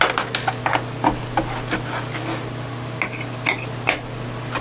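Small hard-plastic toy parts clicking and tapping together as a miniature cat-tree house is fitted together by hand: a scatter of sharp, irregular clicks.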